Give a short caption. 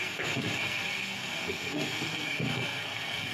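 Steady hiss of a gas stove burner under a pot of cooking carrot halwa, with a few sharp knocks of kitchen utensils.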